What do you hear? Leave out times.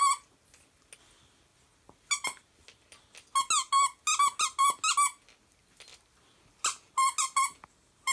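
Husky chewing a squeaky chew toy: runs of short, high, wavering squeaks with pauses between them.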